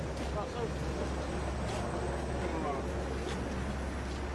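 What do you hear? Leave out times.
Steady low rumble of vehicles on the street, with indistinct voices now and then and a couple of sharp clicks late on.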